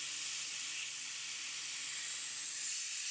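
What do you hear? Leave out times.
Compressed air hissing steadily through a brass model twin-cylinder oscillating steam engine run on an air line for testing.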